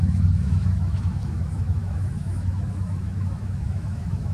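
Low, steady rumble of an approaching diesel freight locomotive.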